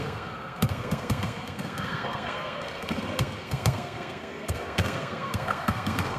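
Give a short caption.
Volleyballs being set, spiked and bouncing on a sports hall floor: a scattered run of sharp smacks and thuds from several balls at once, over players' voices calling across a large hall.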